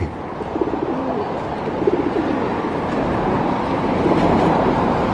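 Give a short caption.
Feral pigeons cooing, several low wavering coos one after another.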